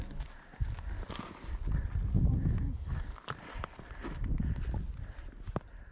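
Hikers' footsteps on a rocky trail, with a few sharp clicks and a low rumble that comes and goes.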